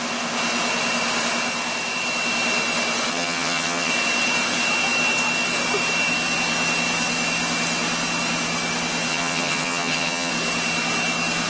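Fire engine machinery running steadily: a loud engine-and-pump drone with a steady hum and a thin high whine on top, and a second lower hum joining about halfway through.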